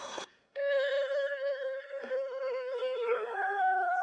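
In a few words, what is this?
voice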